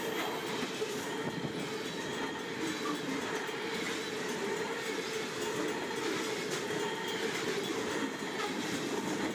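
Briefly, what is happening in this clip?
Union Pacific mixed freight train's cars rolling steadily past: wheels clattering over the rail joints, with some squeal from the wheels.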